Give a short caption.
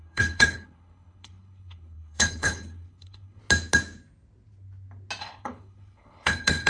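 Hammer striking a steel rivet-setting tool to peen a copper rivet over its burr: sharp metallic clinks, mostly in quick pairs or threes, each with a short ringing note.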